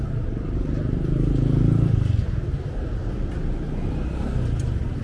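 Street traffic: a motor vehicle's engine passes close, loudest about one to two seconds in, over a continuous rumble of traffic.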